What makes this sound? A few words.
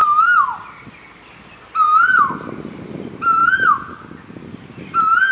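koel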